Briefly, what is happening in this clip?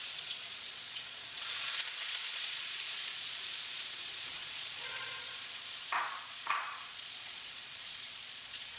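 Chopped onions sizzling in hot oil in a kadai.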